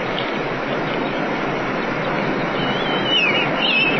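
Bald eagle calling: a run of high, wavering chirps starting about three seconds in and peaking near the end, over a steady background hiss.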